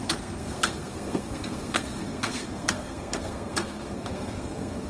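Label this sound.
metal utensil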